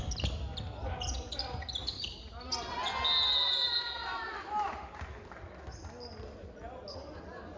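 Basketball game sound in a gym: a basketball bouncing on the hardwood court among players' shouts, then a short, high referee's whistle about three seconds in, followed by lower crowd and player voices.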